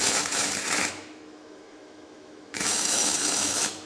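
Flux-core arc welder laying two short tack welds, each about a second of crackling arc with a pause between. The tacks are stacked to fill a blown-through hole in thin-wall 1/16-inch tube.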